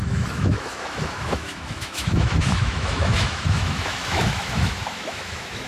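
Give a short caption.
Wind buffeting the microphone in uneven low gusts, over small waves lapping on a sandy shore.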